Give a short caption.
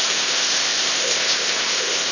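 Hundreds of large ants crawling over a crumpled plastic bag, their feet making a steady fine crackling hiss on the plastic.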